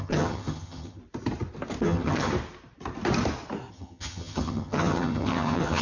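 Plastic body panel of a Honda Foreman ATV being pulled off its push-pin clips: a series of knocks and pops as the pins release, the two loudest about half a second and two seconds in, with plastic rattling and scraping between them.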